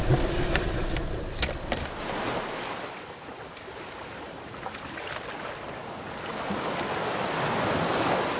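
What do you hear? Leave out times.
Sea water rushing and splashing past a sailboat's hull under sail.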